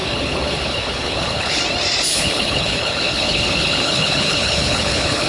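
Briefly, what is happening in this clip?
Class 350 Desiro electric multiple unit running slowly past into the platform, a steady rumble of wheels and running gear with faint high whining tones.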